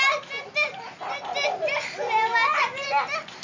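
Several young children's voices, excited shouting and chatter with swooping pitch while they play.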